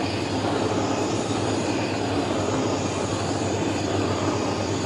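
Iwatani butane torch flame hissing steadily, turned up to a higher heat while fusing a beeswax encaustic layer.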